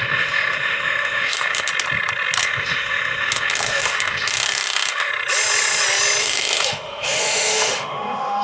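Toy RC excavator's electric motors and plastic gearboxes whining as the boom, bucket and turret move, the pitch gliding up and down as each motion starts and stops. Clusters of sharp clicking and two short bursts of harsh grinding about four and a half and six and a half seconds in.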